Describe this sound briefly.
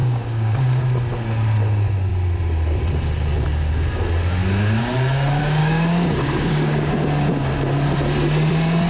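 Motorcycle engine under way, heard from a camera mounted by the rear wheel, over a steady rush of road and wind noise.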